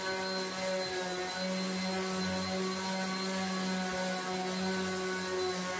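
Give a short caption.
Electric random orbital sander running steadily as it sands the face of a willow cricket bat blade: an even motor hum over a hiss.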